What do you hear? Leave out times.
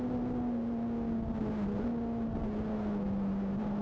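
Rally car's engine heard from inside the cockpit, driven under power along a stage. Its note holds nearly steady in pitch, with a few small dips and lifts, over loud road and tyre noise.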